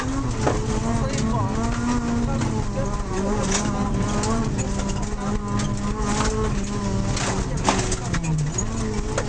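Honda Civic rally car's engine running hard at speed, heard from inside the cabin. Its pitch wavers with throttle, and the revs drop briefly about eight and a half seconds in before picking up again. Sharp knocks sound now and then.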